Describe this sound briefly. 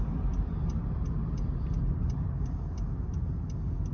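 Cabin sound of a 2012 Honda Civic's four-cylinder engine and tyres.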